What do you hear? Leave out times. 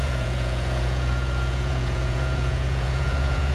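Bobcat S130 skid steer's Kubota V2403 four-cylinder diesel running steadily as the machine drives and turns.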